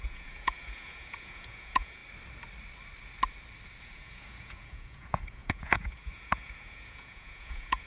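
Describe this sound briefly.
Frescobol rally.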